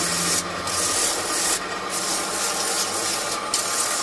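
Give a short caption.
Willow cricket bat blade being shaped on a spinning drum sander: a steady machine whine under repeated rasping scrapes each time the wood is pressed to the abrasive drum.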